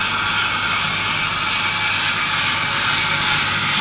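Bachmann OO gauge Southern H2 Atlantic model steam locomotive running on its track. Its Zimo sound decoder plays steam-locomotive sound through a small 23 mm speaker, heard as a steady hiss, together with the running noise of the model's mechanism and wheels.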